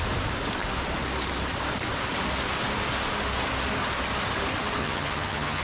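Small mountain stream trickling and splashing over rocks, a steady watery hiss with a couple of faint ticks.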